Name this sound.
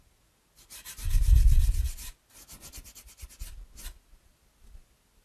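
sandpaper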